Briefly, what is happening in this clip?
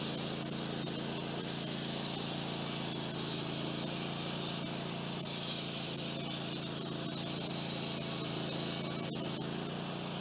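Wood-Mizer LT15 Go sawmill running, its engine driving the band blade through a frozen, snow-filled pine log.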